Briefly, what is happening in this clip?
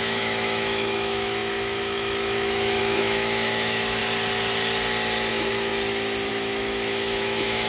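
Air-fed gravity-cup paint spray gun hissing as it sprays paint onto car body panels. The hiss swells and eases with each pass over a steady machine hum.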